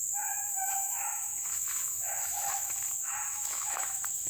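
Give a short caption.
A steady, high-pitched drone of crickets, with distant rabbit hounds barking and baying now and then.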